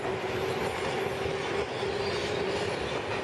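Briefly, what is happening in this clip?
R143 subway car running on the rails: a steady rumble and rattle from the wheels and car body.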